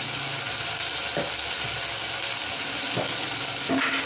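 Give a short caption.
Garlic, shallots and tomato frying in sesame oil in a stainless steel pot: a steady sizzling hiss. A few short ticks sound over it.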